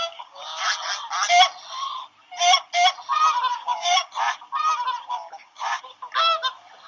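A flock of swans calling, with many short calls overlapping in quick succession.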